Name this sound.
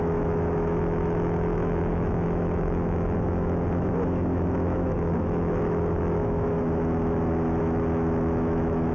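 race car engine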